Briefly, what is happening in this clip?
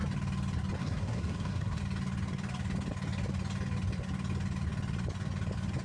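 Engine of a small wooden motorboat running steadily under way, an even low drone.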